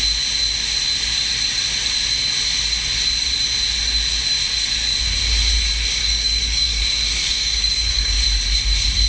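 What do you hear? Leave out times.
SEPECAT Jaguar's Adour turbofan engine running steadily on the ground: a high steady whine over a low rumble.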